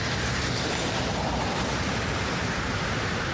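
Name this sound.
engine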